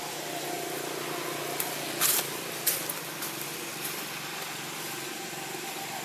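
Steady background hum and hiss, with a short rustle about two seconds in and a sharp click just after.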